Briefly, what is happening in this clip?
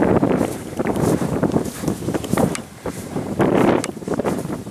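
Gusty wind buffeting the camera microphone, surging unevenly, with a few brief lulls.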